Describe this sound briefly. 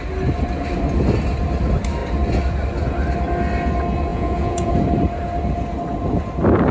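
Slow-moving train with a Southern Pacific EMD SD7 diesel locomotive passing close by: the engine's low rumble and wheels knocking over rail joints.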